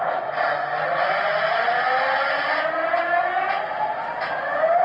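Protosound 3.0 sound system in a model EMD SD40-2 diesel locomotive playing its engine sound over its small onboard speaker. It starts abruptly, and several whines rise slowly in pitch over the engine noise.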